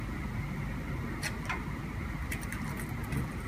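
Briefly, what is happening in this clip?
Light clicks and taps of a serial communication cable being handled and plugged back into a control demo panel, a few clicks scattered through.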